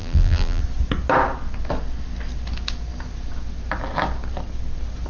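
Scattered light clicks and taps of small metal parts and a tool being handled on a plastic work board while the Kythera's trigger assembly is taken apart, with one sharper tap about a second in.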